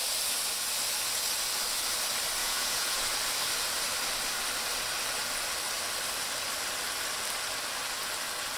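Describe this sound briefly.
Strained tomato, onion and garlic purée poured onto rice toasted in hot oil, sizzling and hissing loudly in the pan. The sizzle starts suddenly and slowly dies down.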